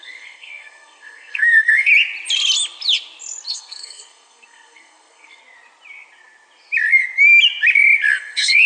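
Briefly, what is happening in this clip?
Male Eurasian blackbird (Turdus merula) singing.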